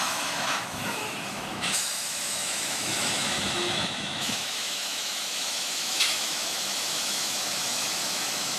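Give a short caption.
Big-rig diesel engine of a Peterbilt 389 running at low speed while the truck is manoeuvred into a parking spot.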